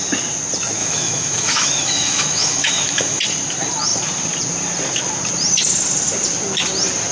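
Steady high-pitched insect drone, with short rising chirps repeating every couple of seconds and a few sharp short clicks or squeaks, the loudest about three seconds in.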